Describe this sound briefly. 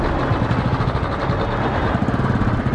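Royal Enfield Classic 350's single-cylinder engine running at low speed in slow traffic, a steady fast, even pulsing beat.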